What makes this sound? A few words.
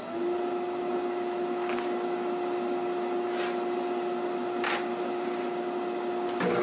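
planer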